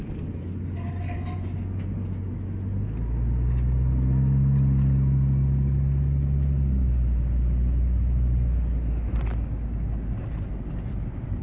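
Motorhome driving on a dirt road, heard from inside the cab: steady engine and road noise, with a low engine drone that swells about three seconds in, holds, and eases off again near the end.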